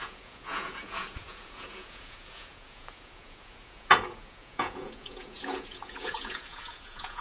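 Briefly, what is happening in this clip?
Cooking liquid poured from a ceramic baking dish into a stainless steel saucepan, with knocks of cookware set down on the stove's cast-iron grates.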